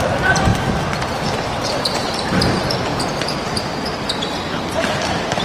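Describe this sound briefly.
A football being kicked and bouncing on a hard outdoor court, a few sharp thuds over the players' shouts and calls.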